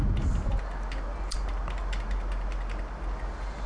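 Computer mouse in use: a run of faint ratcheting ticks from the scroll wheel and one sharper click about one and a half seconds in, over a steady low electrical hum.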